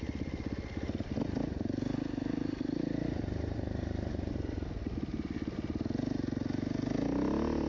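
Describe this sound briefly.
Single-cylinder four-stroke engine of a KTM 450 EXC-R dirt bike running under way as it is ridden.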